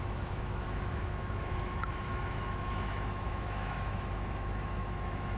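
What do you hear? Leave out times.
Steady low drone of a DAF truck's diesel engine and tyres heard inside the cab while driving.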